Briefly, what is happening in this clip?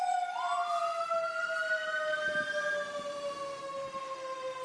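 Fire engine sirens wailing, several rising and falling tones overlapping.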